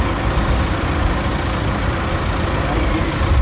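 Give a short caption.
A steady low city rumble.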